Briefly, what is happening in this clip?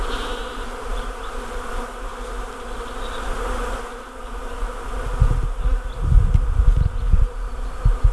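Honeybee swarm buzzing: a dense, steady hum of thousands of bees in flight around a swarm trap box.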